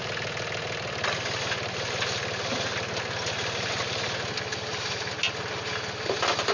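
Small tractor engine running steadily while it pulls a potato harvester, with a few sharp knocks and clanks about five and a half and six and a half seconds in.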